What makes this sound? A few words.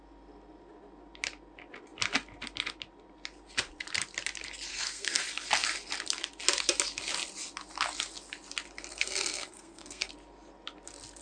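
plastic bag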